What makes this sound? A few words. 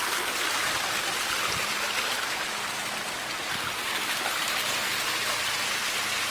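waterfall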